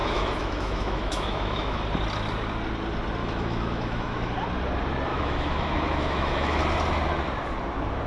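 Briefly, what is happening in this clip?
Steady city road traffic: a continuous rumble of passing vehicles' engines and tyres.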